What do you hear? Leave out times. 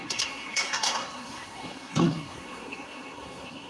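Cans and bottles clatter into the side hopper of a Labrie Top Select recycling truck.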